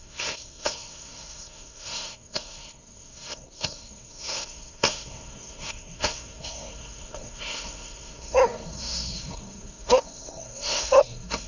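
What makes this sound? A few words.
insects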